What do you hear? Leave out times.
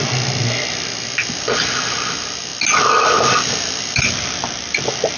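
A few quiet, separate computer mouse clicks.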